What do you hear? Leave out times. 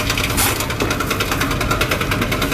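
Reverse vending machine taking in plastic bottles: its motor and rollers run with a steady, rapid mechanical rattle, with scattered sharp knocks.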